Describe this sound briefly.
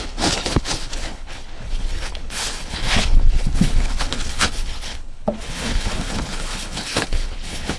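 Rustling and handling sounds as a person moves about, working with fabric and a bag, with scattered sharp knocks and clicks.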